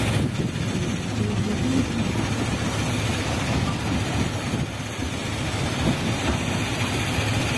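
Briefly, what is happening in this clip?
Heavy diesel engine running steadily under a dense rush of noise.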